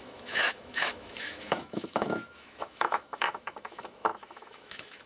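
A black plastic angled heater-hose coupler and its wire retaining pin being handled on a wooden workbench. Two short scraping rubs come about half a second in, then a run of small clicks, knocks and rattles of hard plastic and metal against the wood.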